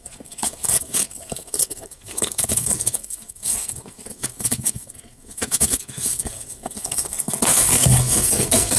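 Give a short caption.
A cardboard shipping box being handled and opened by hand.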